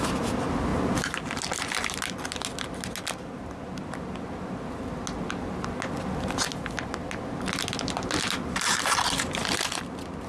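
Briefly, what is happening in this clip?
Paperboard candy-toy box being opened and its plastic and foil wrappers handled.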